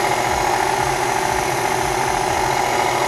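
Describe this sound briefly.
Electric mixer motor running with a steady, even hum at constant speed while it mixes flour into a yeast bread dough.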